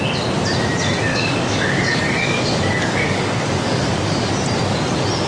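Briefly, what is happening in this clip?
Birdsong over a soft, steady outdoor hush.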